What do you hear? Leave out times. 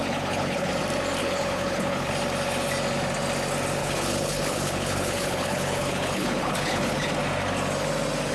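Kymron XH26D mini excavator's diesel engine running steadily under digging load, with a steady whine over it. A few small knocks and crackles come through as the bucket works root-filled ground.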